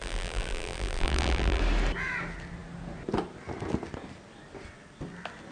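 A blue plastic hand pump pushing air into a latex balloon in rushing strokes, followed by the stretched rubber of the inflated balloon squeaking as it is handled, with a few light handling clicks.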